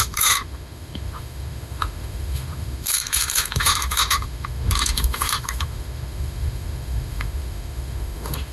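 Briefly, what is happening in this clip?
Small plastic Tonka toy police car being handled, with bursts of clicks and rattles.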